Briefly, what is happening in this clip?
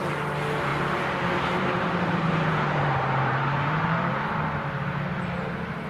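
Cars driving past one after another at track speed, their engines rising and falling in pitch as each goes through the bend.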